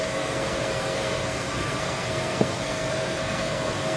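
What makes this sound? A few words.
machine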